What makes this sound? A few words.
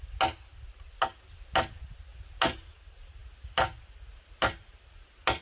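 chopping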